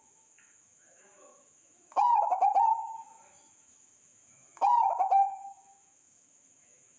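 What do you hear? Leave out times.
Zebra dove (perkutut) singing.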